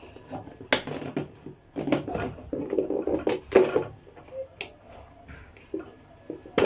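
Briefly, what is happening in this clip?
Raw chicken drumsticks in a wet soy-sauce marinade shaken inside a closed plastic food container.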